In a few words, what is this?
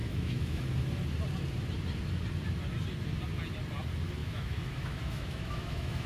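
traffic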